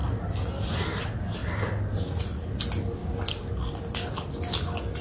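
Close-up chewing and mouth smacking from two people eating rice, saag greens and pork by hand, heard as many small, irregular wet clicks.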